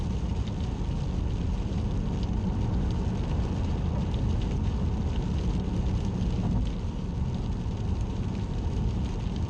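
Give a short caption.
Steady road and tyre noise heard from inside a car moving at freeway speed on wet pavement, with rain hitting the windshield as scattered small ticks.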